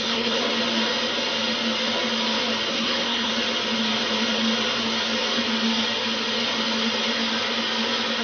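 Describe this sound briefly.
Servo-motor-driven Craftsman 14-inch band saw with a 1/4-inch, 6-teeth-per-inch hook wood blade running at a motor speed of 1,000 RPM and cutting through a block of wood. It makes a steady whir with a constant hum.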